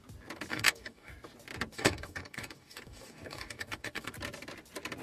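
Plastic center dash trim of a 2004 Ford Mustang being pried off by hand, its clips clicking and knocking as they come loose. There are sharp snaps about a second and two seconds in, and a run of quick clicks and rattles near the end.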